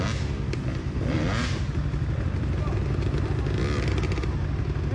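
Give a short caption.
Dirt bike engines running at low revs as the bikes are worked up a steep muddy climb.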